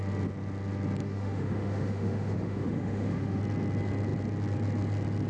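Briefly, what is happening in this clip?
Vespa PX 125's single-cylinder two-stroke engine running steadily as the scooter cruises along an open road.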